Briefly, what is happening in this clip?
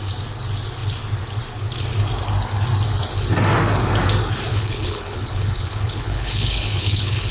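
Melted butter sizzling and crackling in a hot nonstick frying pan as pieces of marinated chicken are laid in. The sizzle gets louder as the pieces go in.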